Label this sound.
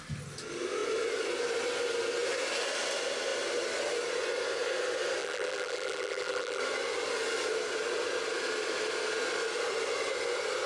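shower; hair dryer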